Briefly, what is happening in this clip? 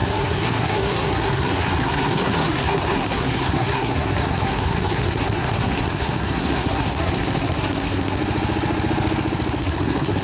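Propane-fuelled riding lawn mower engine running steadily.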